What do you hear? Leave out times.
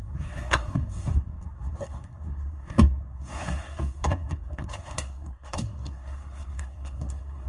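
Hands working plastic fuel and evap line connectors and clips loose on a fuel tank.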